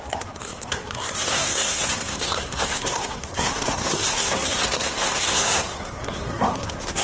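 Cardboard packaging being opened and a lemon squeezer in a clear plastic sleeve slid out: rustling of cardboard and crinkling of plastic, with scattered sharp clicks and taps.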